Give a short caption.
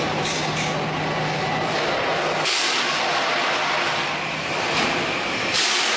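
Loud industrial machinery noise.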